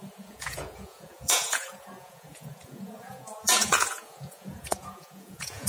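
Metal spoon clinking and scraping against a serving plate while spreading a thick yogurt-tahini sauce over fried bread: a few sharp clinks about two seconds apart, with soft scraping between.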